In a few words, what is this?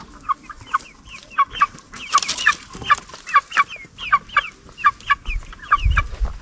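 chicken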